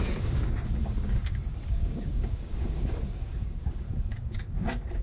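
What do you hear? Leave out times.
Heavy wind buffeting the microphone at a sailboat's bow.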